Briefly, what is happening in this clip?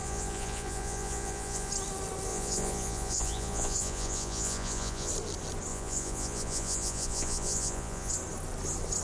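Meadow crickets and grasshoppers chirping in rapid, high-pitched pulses, with a flying insect's steady buzzing hum coming and going.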